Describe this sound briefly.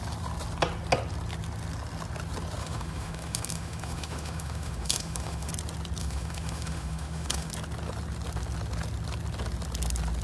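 Soft pink slime being stretched and pressed by hand, giving faint crackles and small clicks.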